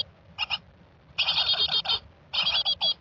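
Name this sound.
bird nestlings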